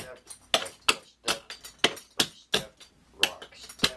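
Clogging shoes tapping on a plywood floor as a dancer works through the clogging triple rock step: a quick, uneven run of sharp clicks, about five a second.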